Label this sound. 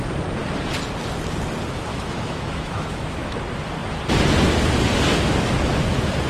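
ocean surf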